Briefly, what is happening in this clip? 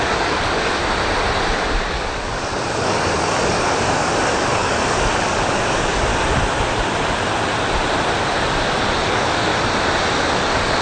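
Steady rushing of a waterfall, a constant hiss of falling water.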